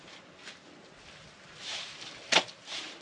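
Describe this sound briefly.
Handfuls of dried leafy greens being shaken and slapped down into a metal tray to knock the dirt out of them.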